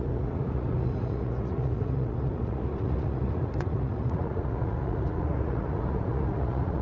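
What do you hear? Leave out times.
Steady road noise inside a moving car: tyre rumble and engine drone at cruising speed on the highway.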